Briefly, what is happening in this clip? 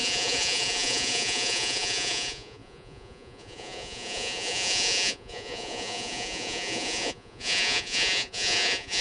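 Bowl gouge cutting the wall of a rough-sawn walnut bowl on a running Powermatic wood lathe.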